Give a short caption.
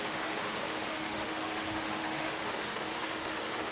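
Airboat's engine and air propeller running steadily at cruising speed, loud and even in pitch, over a broad rushing hiss.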